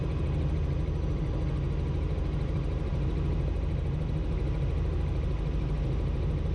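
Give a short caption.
Helicopter engine and rotor running steadily in flight, heard inside the cockpit as a loud, even drone that does not change.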